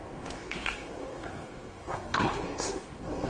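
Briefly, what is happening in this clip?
A Boston terrier's paw and teeth tapping and clicking on a plastic fidget spinner in scattered light knocks.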